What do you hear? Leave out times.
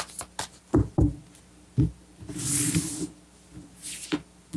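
Tarot cards being spread out and picked up on a velvet-covered table.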